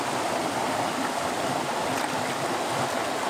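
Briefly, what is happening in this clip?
Rushing stream water pouring over rocks and small cascades, a loud, steady wash.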